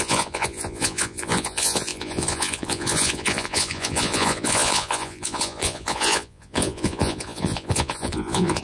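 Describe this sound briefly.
Foil wrapper of a Japanese Pokémon card booster pack crinkling in quick, irregular crackles and clicks as fingernails pick at its crimped top seal to peel it open.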